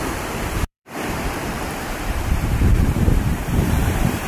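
Small surf breaking and washing up a sandy beach, with gusty wind rumble on the microphone. The sound drops out completely for a moment about a second in, then carries on.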